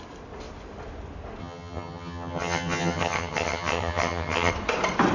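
Metal clanking and knocking from parts of a polyethylene pipe butt fusion welding machine being handled and fitted. It starts about two and a half seconds in as a quick, irregular run of knocks.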